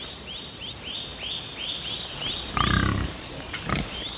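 Insect chorus: a steady high buzz that pulses on and off for a while, with short falling chirps about three a second. About three seconds in comes a brief low growling rumble, the loudest sound.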